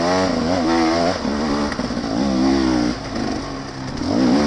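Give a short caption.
Off-road dirt bike engine revving up and down continuously as it is ridden along a trail.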